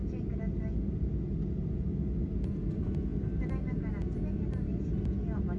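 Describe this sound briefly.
Steady low rumble inside a jet airliner's cabin as it taxis with its engines at idle after landing, with faint voices coming and going over it.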